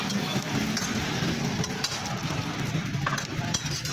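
Metal spatulas clinking and scraping now and then against a flat steel griddle, over a steady background din.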